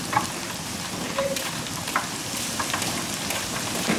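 Crab rangoon wontons deep-frying in a pan of hot oil: a steady sizzle with a few sharp crackles and pops.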